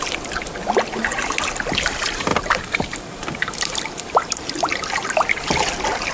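A canoe being paddled on calm water: the paddle dipping, with scattered small drips, trickles and light splashes of water.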